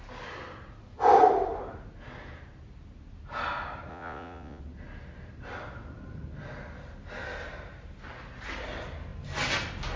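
A man panting and gasping for breath after a hard set of burpees, with heavy breaths every few seconds; the loudest comes a little under one and a half seconds in and another near the end.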